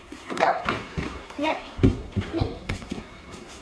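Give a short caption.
Young children's voices in short non-word exclamations, with low thuds and knocks of kitchen drawers and cabinet doors being opened and shut.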